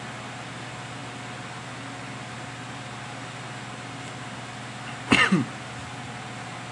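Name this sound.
cough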